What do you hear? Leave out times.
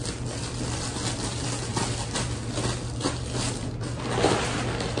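Light crinkling and rustling of candy wrappers and treat bags being handled while filling Valentine candy bags.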